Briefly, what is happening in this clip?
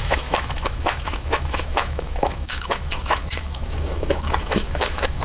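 Close-miked chewing and crunching of grilled skewered food, with a dense run of small wet clicks and crackles.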